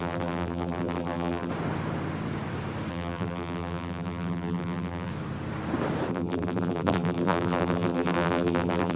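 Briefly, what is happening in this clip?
Small waves washing onto a sandy beach, swelling and easing.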